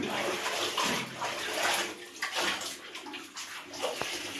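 Clothes being scrubbed by hand in a plastic washtub of soapy water: water sloshing and splashing in repeated swells.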